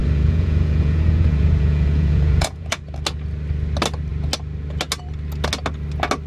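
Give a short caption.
Engine of a pipe-bursting rig's power unit running steadily.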